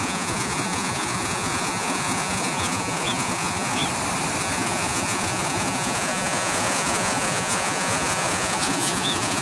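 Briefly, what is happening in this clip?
Small alpine mountain stream rushing and splashing down a rocky channel, a steady even rush.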